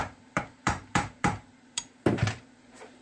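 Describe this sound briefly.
Quick runs of hammer taps on a tool against the alloy casing of a Zündapp KS600 gearbox, knocking a cover loose.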